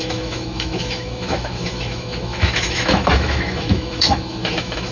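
A few light knocks and handling sounds, bunched about three to four seconds in, as a small cardboard box is set down and handled on a workbench. A steady low hum runs underneath.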